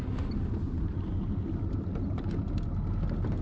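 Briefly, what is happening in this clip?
Bass boat's outboard motor under way, with rough wind and water noise and a few sharp knocks.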